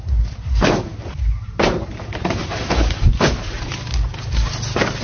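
Banana plant leaves being pulled and torn from the stalk: rustling with several sharp ripping cracks about a second apart, and dull low bumps in between.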